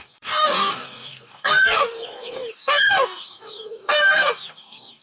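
Domestic goose honking: four loud calls about a second apart, the first one harsher than the rest.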